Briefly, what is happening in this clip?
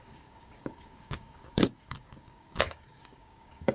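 Small plastic jar of acrylic paint being handled, its plastic screw cap giving a series of short clicks and taps, about eight in all, spaced irregularly.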